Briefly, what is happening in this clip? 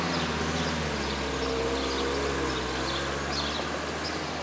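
Minibus engines running as the vans manoeuvre.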